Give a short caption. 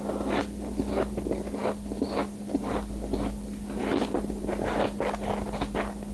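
Refrozen shave ice pieces crunched and chewed in the mouth, close to the microphone.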